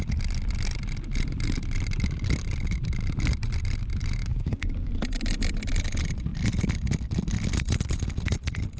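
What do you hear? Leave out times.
Wind buffeting an action camera's microphone while riding a mountain bike, with the bike rattling and knocking over rough trail throughout.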